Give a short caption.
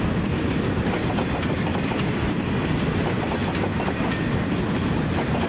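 Empty grain hopper wagons rolling past in a long train, their steel wheels clicking and rumbling steadily over the rails.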